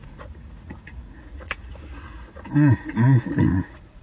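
A man chewing a crunchy waffle fry, with small wet mouth clicks, and about three seconds in a voiced "mmm" of enjoyment in three short pulses.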